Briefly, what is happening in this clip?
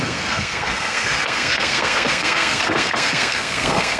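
Mountain bike descending a dirt trail at speed: tyres rolling over loose dirt and roots, with the bike's chain and frame rattling in a steady run of clicks and knocks.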